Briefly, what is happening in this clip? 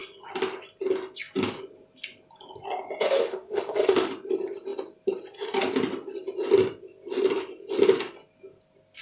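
Close-up chewing of crunchy, crystal-coated blue candy balls.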